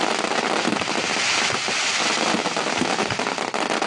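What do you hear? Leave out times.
Ground-level fireworks going off: a dense, irregular run of crackling pops and bangs over a steady hiss from the burning fountains and crackling stars.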